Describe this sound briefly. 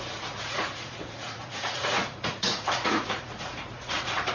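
Brown craft paper rustling and crinkling as it is handled and pressed down flat on a table, with scattered light knocks and taps.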